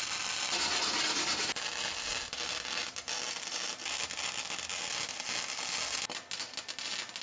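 Lincoln Pro-MIG 140 welder running gasless flux-core wire, its arc crackling and spitting steadily as it welds thin steel sheet metal. In the last couple of seconds it goes in shorter bursts with brief breaks, then stops.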